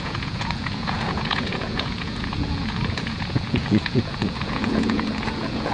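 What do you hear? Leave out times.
Large bonfire burning with a steady rushing sound and frequent sharp crackles and pops.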